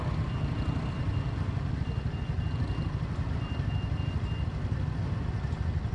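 A motorcycle engine idling steadily, with groups of four or five short high beeps repeating about every one and a half seconds, like a reversing alarm, which stop about two-thirds of the way through.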